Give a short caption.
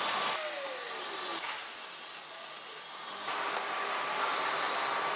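MIG/MAG welding arc on steel pipe: a steady crackling hiss that breaks off and starts again several times.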